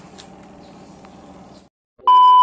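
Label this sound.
test tone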